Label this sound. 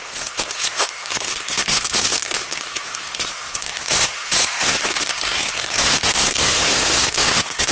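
spray can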